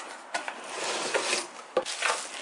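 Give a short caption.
Plastic wrapping and cardboard packaging being handled and pulled off a boxed pot: rustling and crinkling, with a few sharp knocks.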